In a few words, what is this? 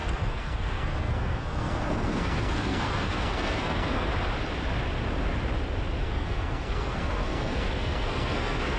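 ocean waves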